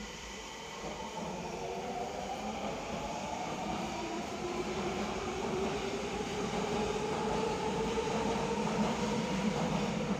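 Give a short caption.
Nagoya Meijo Line subway train pulling out of the station, its motors giving a whine that rises in pitch as it picks up speed, over a wheel rumble that grows louder.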